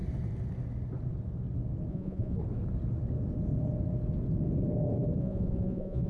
neoscenes: on a red couch
Tempe, AZ, USA, 20 January